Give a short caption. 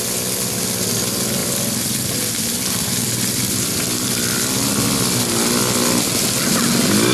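ATV (four-wheeler) engine running under a rider, its pitch rising and falling as the throttle is worked.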